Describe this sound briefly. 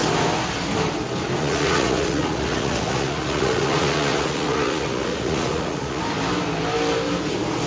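A pack of dirt late model race cars with V8 engines running hard together through a turn, many overlapping engine notes rising and falling as the cars pass, with no let-up.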